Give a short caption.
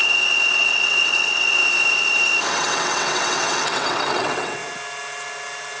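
Metal lathe turning a steel shaft while the cutting tool takes a cut. It runs steadily.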